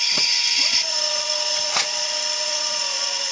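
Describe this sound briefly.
Lathe spinning a clear perspex (acrylic) cylinder while a hand-held turning tool cuts it into shape, peeling off plastic shavings. The cutting comes as two spells of hissing scrape over the machine's steady hum.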